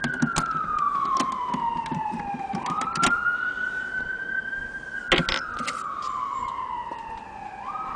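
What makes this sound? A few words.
siren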